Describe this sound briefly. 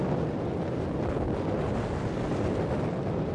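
Wind buffeting the microphone over the rush of water along the hull of a sailboat under way, steady throughout.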